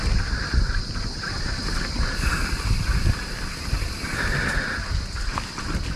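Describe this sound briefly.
Wind rumbling unevenly on the microphone of a moving action camera, with a steady high-pitched hum and a pulsing mid-pitched buzz behind it.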